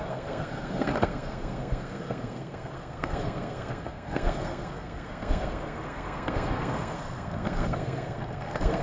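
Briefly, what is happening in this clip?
Longboard wheels rolling over pavement.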